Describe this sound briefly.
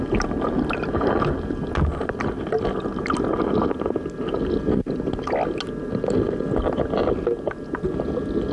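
Underwater water noise as mallards dive and paddle: muffled sloshing and gurgling with many scattered clicks and pops, over a faint steady whine.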